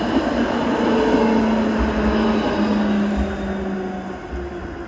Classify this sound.
Sound effects > Vehicles